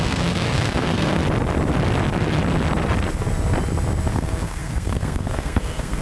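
Quadcopter's motors and propellers humming steadily, with wind rushing over the onboard camera's microphone. The wind noise is heavy at first and eases about halfway through, leaving the motor hum plainer.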